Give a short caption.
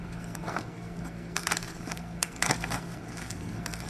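Clear plastic shrink-wrap being peeled off a smartphone box and crinkling.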